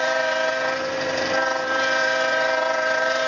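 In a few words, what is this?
train horn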